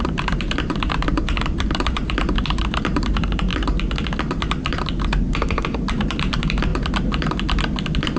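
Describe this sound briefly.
Continuous typing on a Scarlet TKL mechanical keyboard with lubed Jwick Black linear switches, an aluminium plate, an O-ring mount and PBT keycaps.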